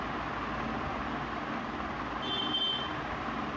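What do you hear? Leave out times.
A cat meowing in the background.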